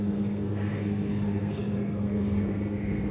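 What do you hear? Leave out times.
A steady low hum, even throughout, with faint children's chatter in the background.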